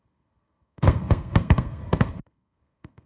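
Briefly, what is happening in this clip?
Fireworks going off.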